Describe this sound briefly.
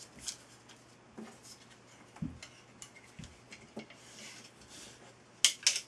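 Balsa wood boomerang blades and a toothpick being handled and fitted together on a paper-covered workbench: scattered light taps, clicks and paper rustles.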